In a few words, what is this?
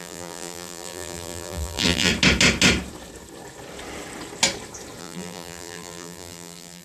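impacts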